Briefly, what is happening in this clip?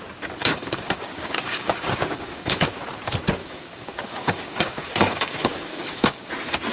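Canvas dome swag being put up: a run of sharp clicks and knocks from its metal hoop poles and frame, and rustling of the canvas.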